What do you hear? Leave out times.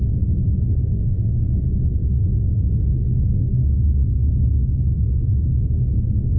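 Scania truck's diesel engine and tyres heard inside the cab while driving, a steady low drone with no changes in pace.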